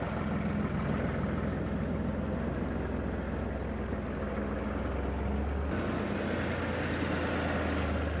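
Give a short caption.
Tractor engine running steadily while its front-end loader carries a round hay bale to the truck bed and sets it down.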